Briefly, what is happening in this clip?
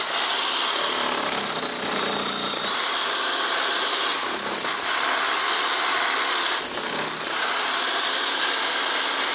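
A few light knocks.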